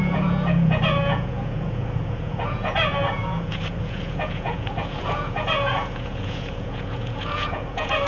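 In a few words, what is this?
chicken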